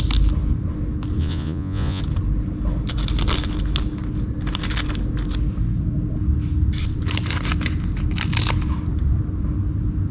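Small paper and plastic candy-kit packaging crinkling and crackling in short bursts as it is handled, over a steady low hum.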